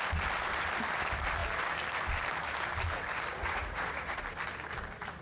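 Crowd applauding, gradually dying away toward the end.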